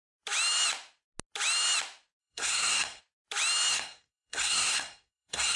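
Power drill driving screws into door hinges: six short whirs about a second apart, each rising and falling in pitch, with a sharp click just after the first.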